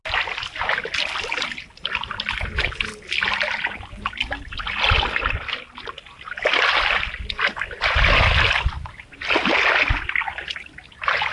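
Shallow muddy water splashing and sloshing in irregular bursts, each about a second long, as a person wades through it and works their hands in it. There are a few heavier thuds about eight or eight and a half seconds in.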